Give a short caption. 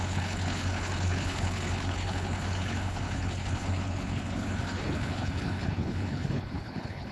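Mahindra Yuvo 585 4WD tractor's diesel engine running steadily under load as it drives a rotavator through a flooded paddy field, puddling the mud.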